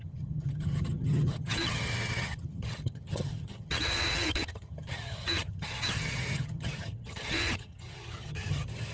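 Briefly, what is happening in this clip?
Irregular mechanical clicking and rattling of hand work with tools on the battery's cell terminals and busbars, in short bursts with a few brief high squeals of metal.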